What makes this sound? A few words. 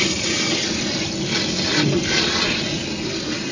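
aerosol can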